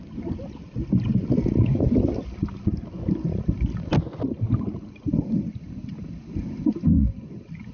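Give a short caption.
Muffled underwater sound picked up by a submerged camera: an uneven low rumble of moving water, with scattered sharp clicks and knocks.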